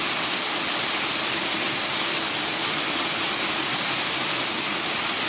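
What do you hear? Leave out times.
Steady, even rushing noise with a constant low hum under it, unchanging throughout.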